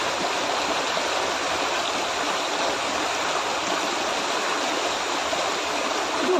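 A small river rushing steadily as it pours over a low rock ledge into a pool. There is a brief, louder sound that slides in pitch near the end.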